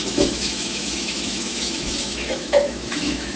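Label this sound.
water tap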